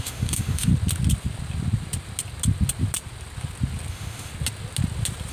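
Machete cutting and trimming a thin green plant stem: a string of short, sharp clicks at irregular spacing, over a low rumble.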